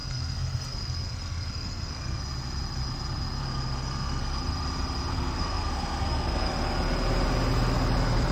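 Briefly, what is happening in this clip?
Off-road jeep engines on a dirt trail.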